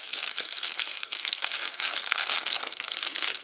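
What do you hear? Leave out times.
Brown kraft paper bag being peeled open and unfolded by hand.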